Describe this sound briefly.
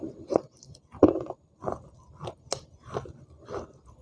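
A person chewing and crunching wet clay pot pieces, mouth-close.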